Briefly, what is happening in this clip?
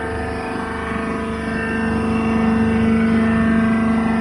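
A wood-chip baler's hydraulic power unit, an electric motor driving a pump, running with a steady hum of several fixed pitches.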